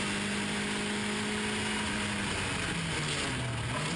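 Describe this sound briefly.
Ford Duratec ST170 four-cylinder engine of a Striker racing car under hard acceleration, heard from the open cockpit with wind rush.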